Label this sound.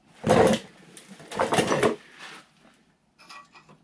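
clothing rustle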